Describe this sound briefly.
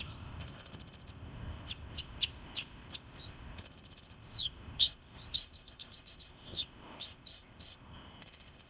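Van Hasselt's sunbird (purple-throated sunbird) singing.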